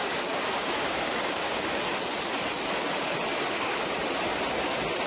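Steady rushing of a shallow river running over gravel.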